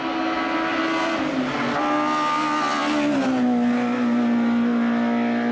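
Hill-climb race car's engine running hard as the car drives past and away. Its pitch drops twice, at about one and a half and three and a half seconds in, then holds steady.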